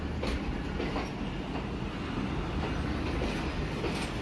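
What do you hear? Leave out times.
A diesel-hauled passenger train, the Jaffar Express, arrives and rolls slowly past along the platform. Its locomotive rumbles and its wheels click over the rail joints.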